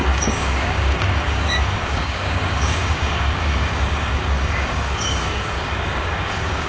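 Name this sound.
diesel engine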